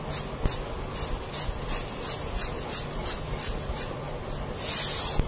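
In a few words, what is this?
fabric rubbing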